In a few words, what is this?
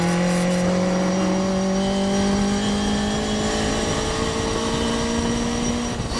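race car engine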